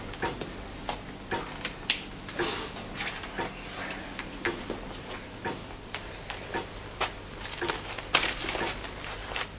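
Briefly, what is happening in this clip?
Newspaper pages rustling as they are handled and turned, in short noisy stretches.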